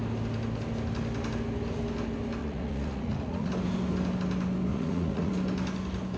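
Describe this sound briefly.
Scania Euro 4 city bus on the move, heard from inside the passenger cabin: the diesel engine and drivetrain give a steady hum that shifts pitch now and then, with rising whines as the bus gathers speed.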